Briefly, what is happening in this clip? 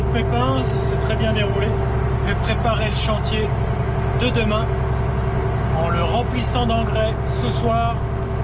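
Case IH tractor engine running steadily, heard from inside the cab.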